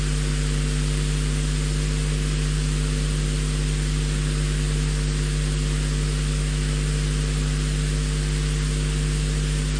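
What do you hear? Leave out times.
Steady low electrical hum with several fixed tones under a constant hiss, the self-noise of a nest-box webcam's audio feed.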